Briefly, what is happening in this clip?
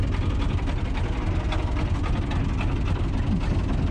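UTB Universal 445 DT tractor's four-cylinder diesel engine running steadily with a heavy low rumble, heard from the driver's seat, with a few short clicks over it.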